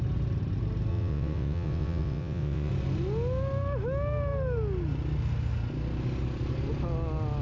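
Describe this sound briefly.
CFMoto CForce 400 ATV's single-cylinder four-stroke engine running steadily as the ATV rides along.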